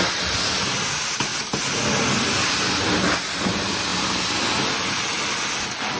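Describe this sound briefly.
Carpet-cleaning extraction wand spraying and sucking water from the carpet through its vacuum hose: a steady rushing hiss that swells and dips with each stroke.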